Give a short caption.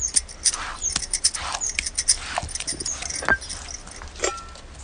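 Ground chana dal chutney being scraped off a stone grinding slab: a run of small scrapes and taps, with light metallic clinks.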